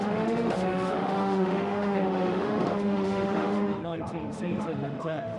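Pantera RX6 rallycross cars racing past in a close pack, engines at high revs. The engine sound drops away about three and a half seconds in.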